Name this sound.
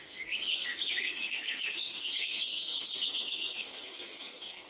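birds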